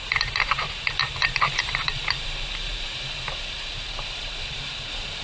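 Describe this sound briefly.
Creek water rushing over rocks in small rapids, a steady noisy wash, with frequent small clicks and knocks close to the microphone on top of it.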